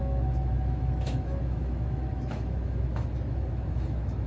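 Steady low engine rumble of a stationary train idling, with a few short sharp clicks about a second and a half, two, and two and a half seconds in.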